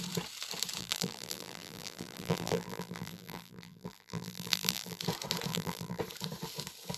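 Russell Hobbs electric filter coffee maker's hot plate keeping a glass carafe of fresh coffee warm, with a run of irregular crackles and ticks.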